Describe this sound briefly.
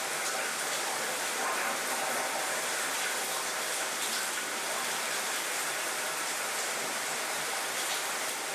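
Gentle rain shower falling on a cruise ship's mostly metal balcony and railing: a steady hiss dotted with many small drop ticks that rattle around the metal.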